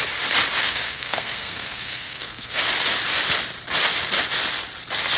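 Grass and leafy undergrowth rustling in uneven swells of hiss, as someone moves through it and brushes against the plants.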